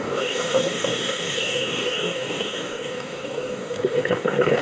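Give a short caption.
A scuba diver's breathing through the regulator underwater: a hissing inhale.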